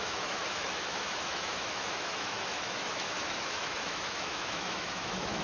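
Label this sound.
rain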